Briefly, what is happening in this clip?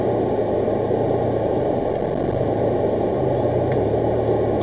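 Car engine and road noise heard from inside the cabin as the car moves slowly, a steady low hum.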